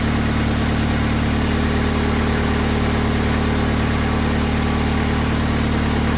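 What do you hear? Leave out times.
Gasoline engine of a TimberKing 2020 portable band sawmill idling steadily.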